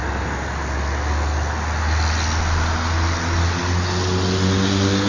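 Road traffic with a steady low rumble. In the second half a vehicle's engine grows louder and rises a little in pitch, then its tone drops near the end as it passes.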